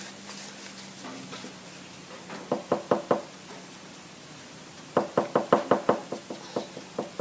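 Quick runs of light knocks: a clear acrylic stamp block with a rubber stamp knocking against a cutting mat as the inked stamp is dabbed with tissue. A short burst of about five taps comes about two and a half seconds in, then a longer, faster run starts about two seconds later.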